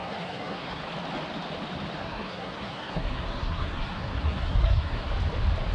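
A creek running steadily with an even rushing hiss, joined by a low rumble from about three seconds in.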